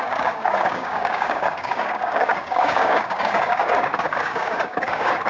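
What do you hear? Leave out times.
Footsteps crunching and scraping on icy, packed snow, an uneven run of crackling steps.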